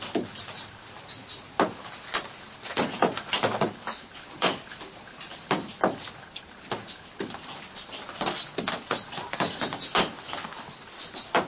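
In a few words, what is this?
clicks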